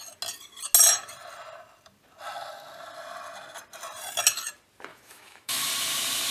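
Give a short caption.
A height gauge's scriber scratching reference lines into 5160 steel knife blade edge and spine, in several short strokes with one sharp click.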